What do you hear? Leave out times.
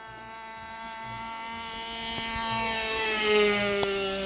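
Model airplane's motor running steadily as the plane flies in, growing louder.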